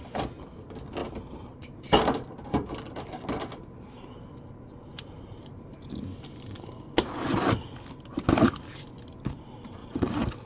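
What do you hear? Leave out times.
Cardboard shipping case being opened by hand: scattered knocks and clicks with a few short scraping bursts.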